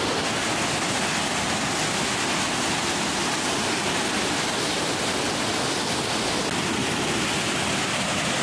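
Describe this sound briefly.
Fast canal water pouring from an outlet and churning into white water, a steady rushing noise.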